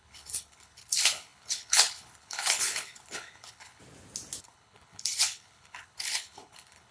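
A knife cutting food: a dozen or so short, crisp cuts at uneven spacing.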